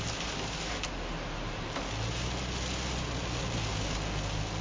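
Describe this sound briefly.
Car cabin noise while driving on a rain-soaked highway: a steady low engine and road drone under a constant hiss of tyres on wet pavement and rain on the windshield.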